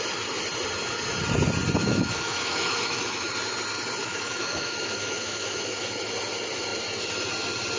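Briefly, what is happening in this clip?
Small handheld cordless vacuum cleaner running steadily with a high motor whine.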